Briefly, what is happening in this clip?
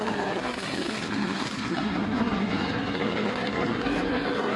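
Avro Vulcan XH558's four Rolls-Royce Olympus turbojets at take-off power, a loud jet roar with its distinctive moan.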